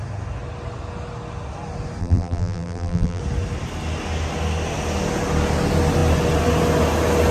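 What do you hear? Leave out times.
A motor vehicle running on the road.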